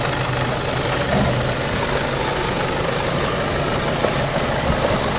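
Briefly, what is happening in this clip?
Nissan Patrol's engine running steadily at low revs as the off-roader creeps down a steep grassy bank.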